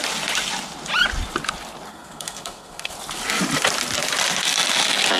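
Twigs and dry leaf litter rustling and crackling, building over a couple of seconds to a loud crash with a heavy thud near the end.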